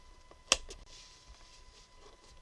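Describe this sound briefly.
A cardboard trading-card box being opened by hand.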